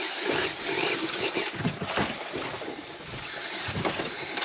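Wind and sea noise on a small fishing boat, with a few knocks around two seconds and four seconds in.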